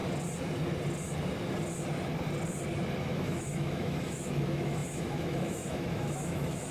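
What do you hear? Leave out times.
A long freight train of loaded container wagons rolling steadily past, steel wheels running on the rails. Over it is a high-pitched shrill that holds steady for long stretches and breaks into rapid regular pulses at times.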